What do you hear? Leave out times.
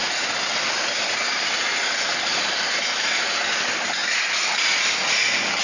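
1932 Ford AA truck's four-cylinder engine running on its first start.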